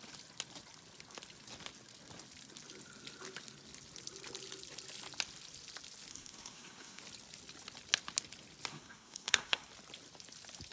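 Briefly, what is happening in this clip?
Water poured from watering cans splashing and pattering onto a hot iron wheel tyre and wooden cannon wheel, cooling the tyre so it shrinks tight onto the felloes.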